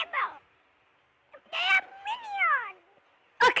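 A child's voice making high, gliding, meow-like squeals after a brief burst of speech at the start: one drawn-out call about two seconds in and a louder one falling steeply in pitch near the end.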